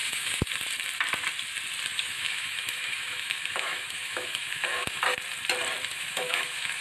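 Chopped onions sizzling in hot oil just after going into the pan, with a wooden spoon stirring and scraping against the pan several times.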